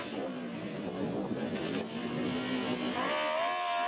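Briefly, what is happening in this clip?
Kartcross buggy's Honda CBR600RR inline-four motorcycle engine racing, its pitch climbing and falling as it revs.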